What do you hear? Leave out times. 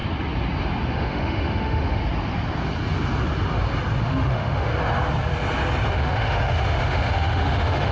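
Airbus A380's four Rolls-Royce Trent 900 jet engines on landing: a steady rumble with a faint whine.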